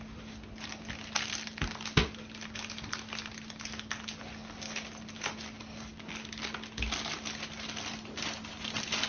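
Light crinkling and crackling of a small clear plastic bag being handled and cut open with scissors. A faint steady hum runs underneath.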